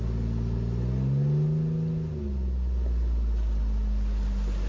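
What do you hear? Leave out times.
Jeep Wrangler engine revving up and falling back again and again as it works over off-road terrain.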